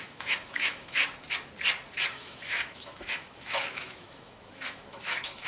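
A grooming brush stroked briskly through a dog's long coat dusted with cleaning powder, several short brushing strokes a second. They stop for about a second a little past the middle, then start again, quicker, near the end.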